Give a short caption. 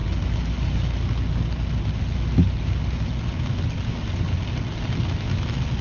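Inside a car driving in heavy rain: steady road and engine rumble with rain hissing on the windshield.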